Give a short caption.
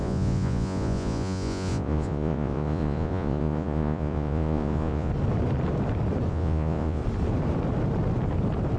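Wind rushing and buffeting over the microphone of a camera on a moving motorcycle, a steady loud rumble.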